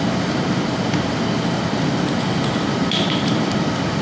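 A few light clicks and taps of plastic tubing and connectors being handled at a perfusion reservoir's ports: a faint one about a second in and a quick run of three or four about three seconds in, the first the loudest. Under them runs a steady room hum.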